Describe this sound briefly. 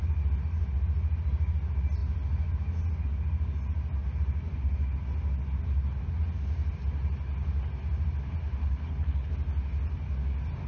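Steady low rumble of a moving vehicle.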